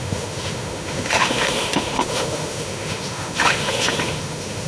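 Splashing and sloshing in shallow muddy water in a few short spells, with one sharp click about two seconds in.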